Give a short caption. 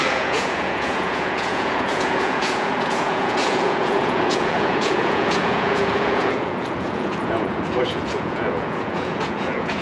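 A long welded steel-tube gate being carried and set down on a trailer: scattered light metal clicks and knocks from the tubing and footsteps.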